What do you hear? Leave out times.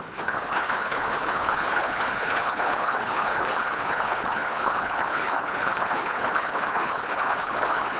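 Large lecture-theatre audience applauding.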